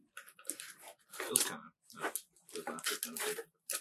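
Flat cardboard mailer being opened and handled: a run of short, irregular cardboard and paper rustles and scrapes.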